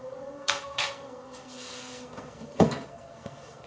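Kitchen items handled on a counter: two light clicks about a second in and a sharper knock near three seconds, over a faint hiss.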